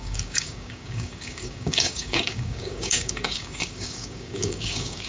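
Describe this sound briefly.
Clear slime with lipstick mixed in being kneaded, squeezed and stretched by hand: faint, scattered sticky clicks and wet crackles as the slime is pressed and pulled apart.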